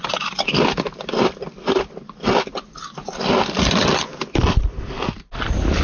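Potato chips being crunched and chewed in irregular crisp bites. The sound cuts off suddenly about five and a half seconds in.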